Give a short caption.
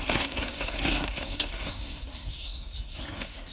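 Clear plastic bag crinkling and rustling as hands handle it and pull it down over a potted cutting, with scattered small crackles and louder rustles now and then.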